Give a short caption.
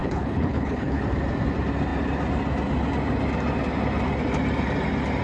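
Tractor engine running steadily at idle, with a fast, even firing beat.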